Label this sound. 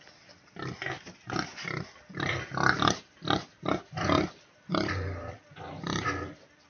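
pig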